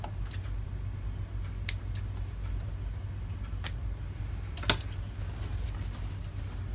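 Small sewing scissors snipping thread ends, a few sharp snips with the loudest about four and a half seconds in, over a low steady hum.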